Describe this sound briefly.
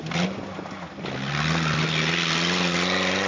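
Off-road rally 4x4's engine revving under hard acceleration as it drives close past.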